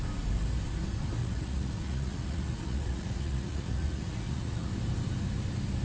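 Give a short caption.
Steady low rumble of a lorry's diesel engine and tyres, heard inside the cab while cruising slowly at about 40–50 km/h, with a faint steady hum.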